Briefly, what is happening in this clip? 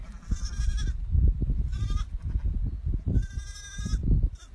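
Sheep bleating, four calls in a row, over heavy low rumbling and knocks.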